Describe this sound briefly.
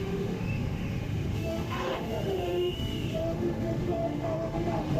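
Busy street traffic: a steady rumble of engines.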